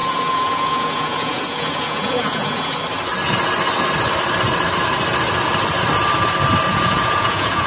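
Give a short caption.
Metal lathe cutting a steel workpiece: the tool shaving the turning part gives a steady grinding noise with a thin high whine.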